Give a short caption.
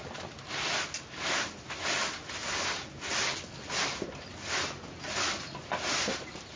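Broom sweeping a dirt floor.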